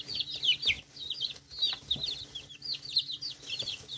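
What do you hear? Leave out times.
A flock of young chickens peeping continuously while pecking at food.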